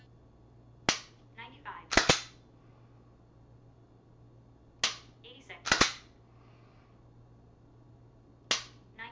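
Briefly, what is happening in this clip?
Dry-fire practice with a handgun.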